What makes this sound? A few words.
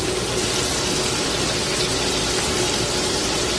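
frying pan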